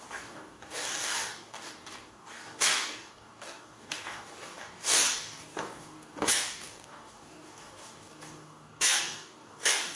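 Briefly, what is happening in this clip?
A Cold Steel Recon 1's AUS8 knife blade being drawn through sheets of printer paper, about six short tearing slices with paper rustling between them. The edge is worn dull after 175 cardboard cuts, so in the worn spots it rips the paper rather than slicing it cleanly.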